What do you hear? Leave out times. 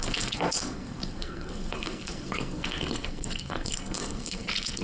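Two people biting into and chewing chocolate-covered chocolate cakes with a cream filling, close to the microphone, with many short, sharp bite and mouth clicks.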